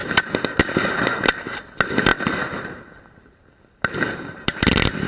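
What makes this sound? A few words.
fireworks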